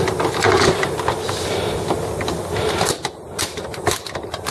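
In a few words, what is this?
printer cartridge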